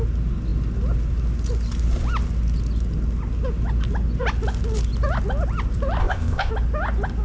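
A feeding flock of quail giving short, soft chirping calls: only a few at first, then a quick run of many chirps from about three and a half seconds in. A steady low rumble sits underneath.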